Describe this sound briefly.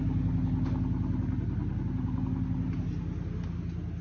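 Pickup truck engine idling with a deep, steady exhaust pulse.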